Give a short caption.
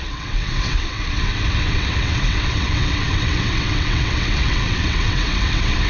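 Honda CRF110 pit bike's small single-cylinder four-stroke engine running steadily at riding speed, with rumble and wind noise.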